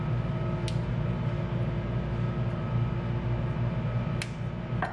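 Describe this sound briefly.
A metal spoon and containers make scattered sharp clicks and knocks against a glass mixing bowl while dry flour is scooped and stirred. Under them runs a steady hum of an appliance with several held tones.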